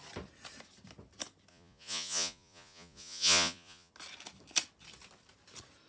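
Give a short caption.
A Panini sticker packet's wrapper being torn open and crinkled by hand.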